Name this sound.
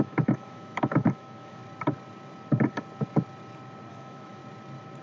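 mouse click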